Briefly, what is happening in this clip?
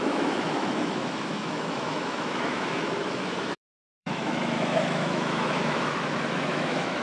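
Steady outdoor background noise, an even rush with no distinct events.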